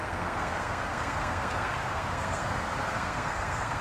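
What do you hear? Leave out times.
Steady outdoor background hiss.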